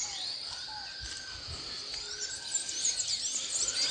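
Birds singing outdoors: one repeats a thin, slightly arched whistle about every second and a half, with quick high chirps from other birds growing busier near the end, over a steady high-pitched insect drone.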